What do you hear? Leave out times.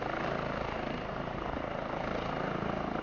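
Eurocopter EC135T2+ twin-turbine helicopter hovering low and moving over to set down, its rotor and engines running steadily.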